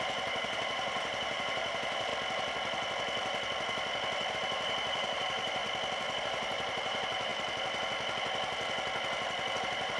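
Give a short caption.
An engine running steadily.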